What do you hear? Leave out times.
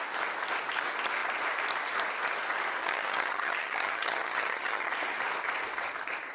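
Audience applauding.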